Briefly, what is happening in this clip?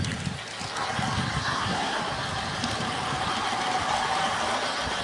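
G-scale model trains running on the track, a steady rolling rumble with many small clicks throughout.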